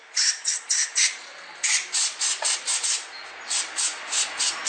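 Short hissing spray bursts squirted into a car throttle body to wash dirt off its butterfly plate. They come in three quick runs of about four to six squirts each, some three to four a second.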